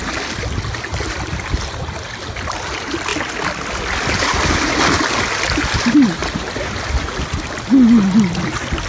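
Sea water sloshing and splashing around a swimmer, a steady hiss of moving water. A person's voice gives short calls about six seconds in and again near the end.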